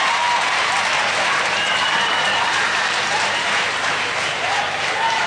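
Congregation applauding, the applause slowly dying away, with faint voices underneath.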